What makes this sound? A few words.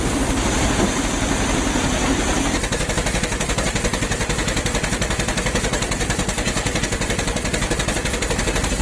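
threshing machine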